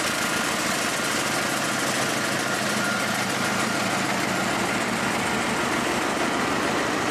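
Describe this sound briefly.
Three GE CC206 (CM20EMP) diesel-electric locomotives in triple traction passing at close range with their engines running loud and steady. The engine sound gives way to the rolling noise of the passenger coaches' wheels on the rails as the train goes by.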